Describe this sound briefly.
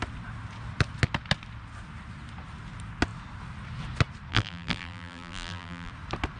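Irregular sharp thuds of footballs being kicked and caught in goalkeeper drills, some in quick clusters of two or three, over a steady low rumble.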